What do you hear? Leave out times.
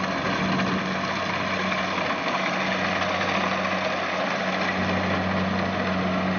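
Tractor engine running steadily.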